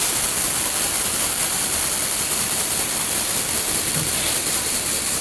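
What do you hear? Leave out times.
Lego Technic tracked vehicle running steadily on its electric motor, a constant mechanical whir from the motor, gears and plastic treads.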